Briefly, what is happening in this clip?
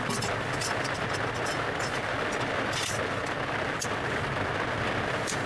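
Steady rain on the roof and body of a small van heard from inside, an even hiss throughout.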